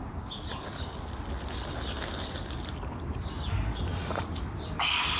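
A man gulping down a glass of water. A louder hiss-like noise comes in suddenly about five seconds in.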